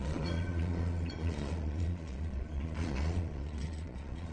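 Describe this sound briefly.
Freight train's container wagons rolling past over a steel girder bridge, with clattering knocks from the wheels, the sound easing off as the last wagons move away.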